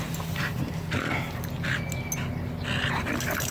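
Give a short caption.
Dogs at play, a German Shepherd-type dog and small white spitz-type dogs tugging at a toy: scattered short growls and scuffles over a steady low hum.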